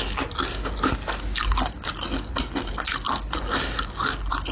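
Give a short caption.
Close-miked chewing of a spicy Thai salad of horseshoe crab eggs with shredded raw vegetables and peanuts: many short, crisp crunches and wet mouth sounds throughout.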